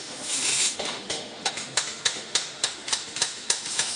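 Rapid, fairly regular sharp clicks or taps, about four a second, with a short burst of hiss about half a second in.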